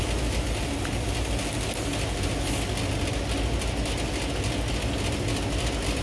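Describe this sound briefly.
Steady low mechanical rumble and hum of running machinery, with a faint steady tone above it.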